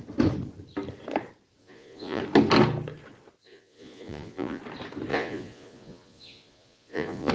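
A wire grill rack rigged as the lid of a homemade snap trap, clattering and knocking against a wooden desk and board as it is pushed down and lifted back up. It makes a series of metallic knocks and rattles, loudest about two and a half seconds in and again near the end.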